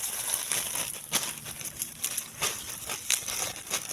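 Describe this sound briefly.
A dog tearing and chewing at a plastic bag on dry straw: irregular crinkling and crackling of plastic with rustling straw.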